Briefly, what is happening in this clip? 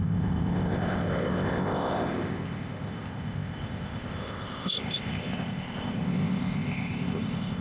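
Engines of a line of road vehicles (cars, a pickup truck and an open passenger minibus) driving past one after another, a low running drone that shifts in pitch and loudness as each vehicle comes by. Voices of passengers are heard now and then.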